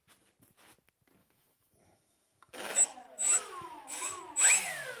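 Twin electric motors and propellers of an Avios Bush Mule RC plane being blipped up four times about two and a half seconds in. Each blip is a rising whine that spools back down, and the fourth is the highest and winds down near the end.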